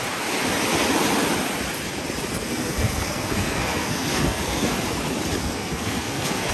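Sea waves washing onto the shore, swelling about a second in, with wind buffeting the microphone in low rumbles.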